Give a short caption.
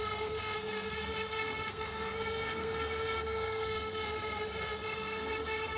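Router motors on a multi-head CNC wood router running at high speed while the bits carve relief patterns into wooden panels: a loud, steady high whine over a constant hiss, the pitch wavering slightly now and then.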